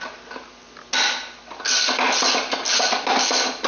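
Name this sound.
ratchet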